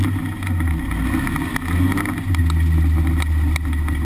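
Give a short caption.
BMW E36 318iS four-cylinder engine running under load, heard from inside the stripped race car's cabin.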